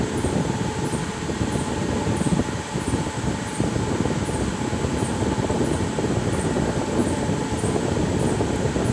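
Steady low rumbling noise with no clear pitch, and a faint high tick repeating about twice a second.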